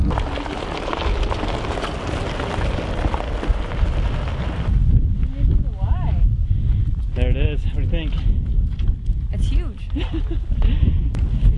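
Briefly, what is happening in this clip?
Heavy wind buffeting and rolling rumble on a camera microphone carried on an electric fat-tyre off-road wheelchair moving over a gravel trail.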